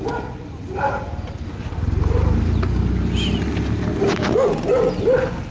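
Maruti Suzuki Baleno pulling away slowly over a dirt ground: a low rumble builds about two seconds in and holds. Three short yelps come near the end.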